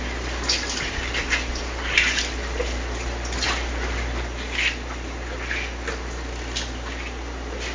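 Water dripping and splashing lightly in scattered drops, roughly one a second, over a steady low hum.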